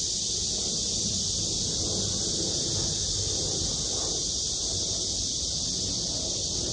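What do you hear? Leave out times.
A chorus of many cicadas singing in the trees: one continuous, unbroken high-pitched buzz, over a steady low rumble.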